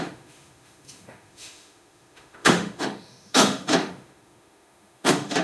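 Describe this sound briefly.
A newly installed power door lock actuator in a car door clunking as it is fed battery power for a test.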